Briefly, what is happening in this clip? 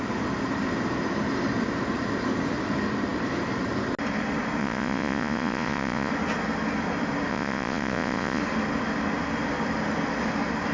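Steady noise of a large stove burning under a wide kadhai of buffalo milk simmering down for kalakand.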